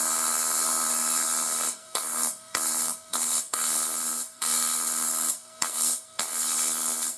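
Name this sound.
TIG welder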